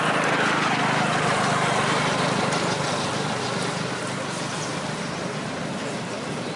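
A vehicle passing on the road, its noise swelling to a peak about a second in and fading away over the next couple of seconds.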